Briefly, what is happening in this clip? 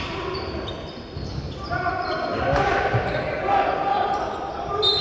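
Basketball being dribbled and bounced on a wooden court in an echoing sports hall, mixed with players' and coaches' shouts.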